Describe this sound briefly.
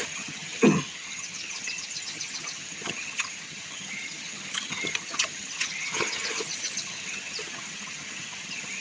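Outdoor ambience with animal sounds.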